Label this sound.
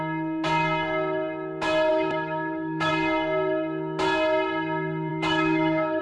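church bell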